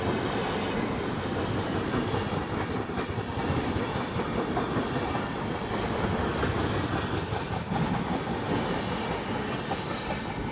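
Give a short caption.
Indian Railways express train of LHB coaches running through a station at speed.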